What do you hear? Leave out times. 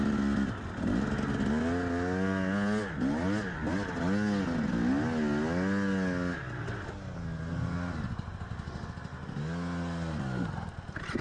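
KTM two-stroke enduro motorcycle engine revving up and down in short throttle bursts as it is ridden slowly over rough ground.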